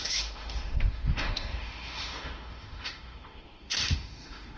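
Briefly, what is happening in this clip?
Spring-loaded desoldering pump (solder sucker) being fired again and again while the flyback transformer's pins are desoldered from a CRT TV board.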